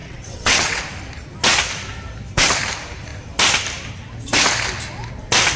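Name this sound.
whip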